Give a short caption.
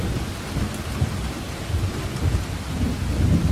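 Steady rain with thunder.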